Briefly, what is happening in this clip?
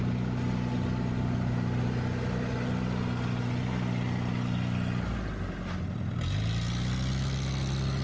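Engine of a small farm cart loaded with rice sacks, running steadily as it drives.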